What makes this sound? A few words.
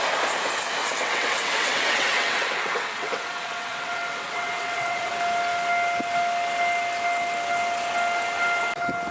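level crossing bell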